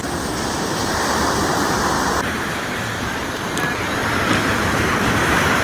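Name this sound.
ocean waves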